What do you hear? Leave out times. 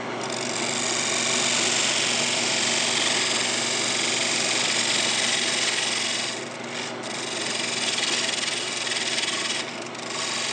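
A wood lathe is switched on and runs with a steady motor hum.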